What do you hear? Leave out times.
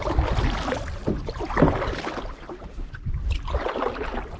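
Canoe paddle strokes in lake water.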